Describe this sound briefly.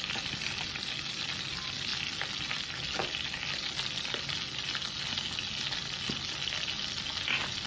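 Butter sizzling as it melts in two cast iron pans, a steady hiss with a few light clicks.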